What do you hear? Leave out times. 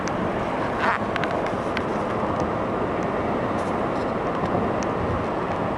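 Steady road and engine noise inside a moving vehicle's cabin: an even rumble and hiss.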